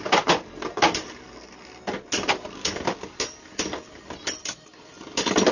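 Beyblade Burst tops clashing in a plastic stadium: the Astral Spriggan prototype and Cyclone Ragnarok strike each other and the stadium wall in a run of sharp clicks and knocks. Near the end comes a dense clatter as Cyclone Ragnarok bursts apart.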